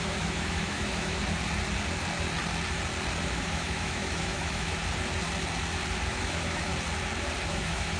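Computerized pattern sewing machine running at speed, stitching a pattern through denim: a steady, dense mechanical whir over a low hum.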